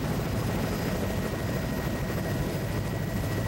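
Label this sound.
aircraft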